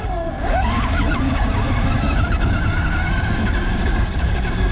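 Traxxas Stampede 4x4 RC monster truck's electric motor and drivetrain whining, rising in pitch about a second in as it speeds up, then wavering with the throttle. Heard from a camera riding on the truck, under a heavy low rumble of wind and driving over sand.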